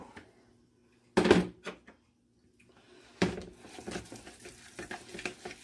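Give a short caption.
A couple of kitchenware knocks on the counter.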